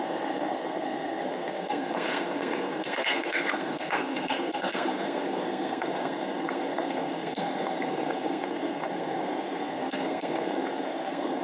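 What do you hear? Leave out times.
Broth simmering in an aluminium pan with a steady bubbling hiss, broken by clusters of sharp clicks and taps as a plastic rice paddle scoops rice out of a rice cooker's inner pot.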